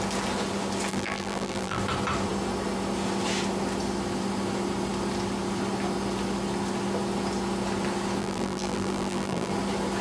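Pots simmering on an electric stove over a steady low hum, with a few light clinks of a spoon against a stainless steel pot between about a half and three and a half seconds in.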